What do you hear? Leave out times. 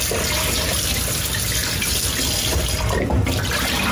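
Kitchen tap running into a bowl in a stainless steel sink while raw chicken wings are rinsed and rubbed by hand, with a few light clinks of the bowl.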